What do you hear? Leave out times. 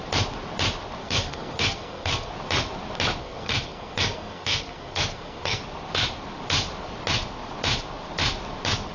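Hand hammer forging a red-hot iron shovel blade.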